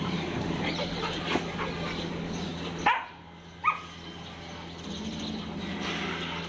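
Dogs at play in a group, one giving two short, sharp barks with a falling pitch a little past halfway, over a steady low background hum.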